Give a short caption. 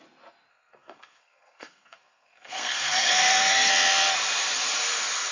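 Corded electric drill boring into a wooden board.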